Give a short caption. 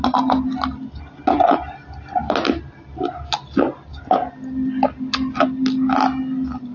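Dry slate pencils being bitten and chewed.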